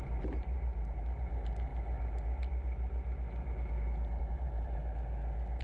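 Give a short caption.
Steady low rumble of water rushing past an underwater camera housing as it is towed, carrying the drone of the tow boat's motor.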